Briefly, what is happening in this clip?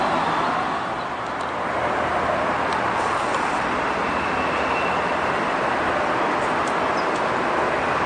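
Aircraft engines droning overhead.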